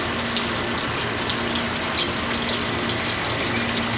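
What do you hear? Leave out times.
Steady trickling of running water.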